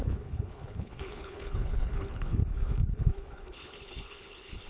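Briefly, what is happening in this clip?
Bicycle riding over a gravel and sand track, with wind buffeting the microphone.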